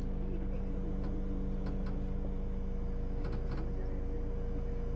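Engine of a safari vehicle running steadily: a constant low hum with a higher steady tone over it, and a few faint ticks.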